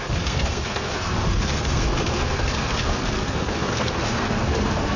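Wind buffeting the microphone: a steady, fluttering low rumble under an even hiss.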